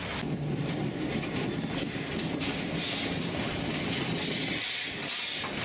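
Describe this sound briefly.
SY-class steam locomotive moving slowly on the track, with long hissing blasts of steam and repeated knocks from its running gear.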